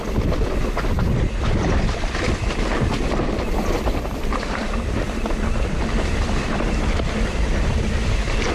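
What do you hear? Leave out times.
Forbidden Druid full-suspension mountain bike riding fast down a muddy dirt trail: steady wind on the camera microphone with tyres on dirt, and irregular knocks and rattles from the bike over bumps.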